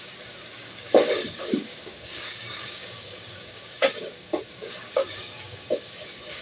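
Cookware and utensils being handled at a cooking pot: a handful of scattered knocks and clinks, the loudest about a second in, over a faint steady hiss.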